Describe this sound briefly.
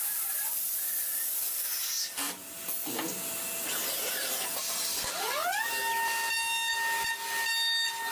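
CNC milling machine spindle spinning up with a rising whine.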